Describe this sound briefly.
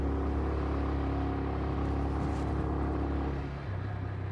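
Motorcycle engine running on the move, with road and wind noise.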